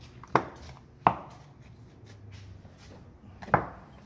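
A hand tool picking dried bedding putty off the glass at the corner of a wooden window sash. It gives three sharp clicks: about half a second in, just over a second in, and near the end.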